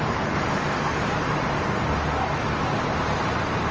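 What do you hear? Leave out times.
Steady background hum and hiss of a large buffet restaurant, with a low drone underneath and no distinct events.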